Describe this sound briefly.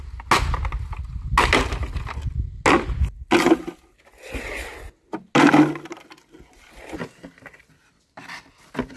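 Dry bamboo poles knocking and clattering against one another and the ground as they are handled and stacked, in many irregular sharp knocks.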